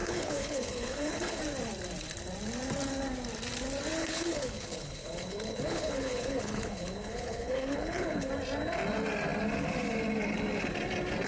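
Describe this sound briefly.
Radio-controlled rock crawler's 550 brushed electric motor and geared drivetrain whining, its pitch rising and falling over and over with the throttle as it crawls over rocks.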